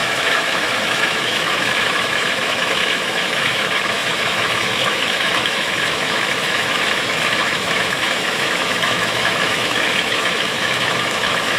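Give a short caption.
Sliced tomatoes sizzling and frying in an aluminium pot, a steady hiss.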